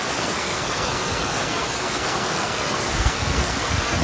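Heavy rain falling in a steady hiss. Near the end a low rumble builds and grows loud.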